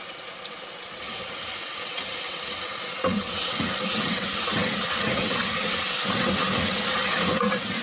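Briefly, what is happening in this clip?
Green chillies and tomato paste frying with onions in hot oil in a metal pot, sizzling steadily, while a steel spoon stirs and scrapes against the pot.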